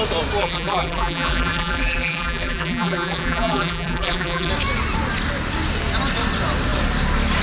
建成公園, Taipei City - in the Park
in the Park